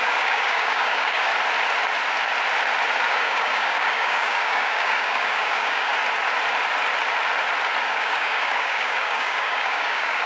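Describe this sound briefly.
A large audience applauding steadily.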